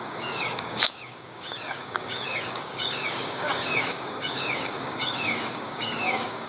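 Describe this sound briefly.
Steady high-pitched insect drone.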